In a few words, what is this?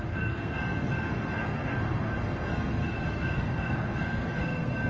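freight train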